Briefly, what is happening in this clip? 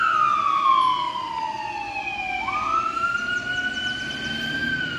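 Fire engine pulling out with its engine running.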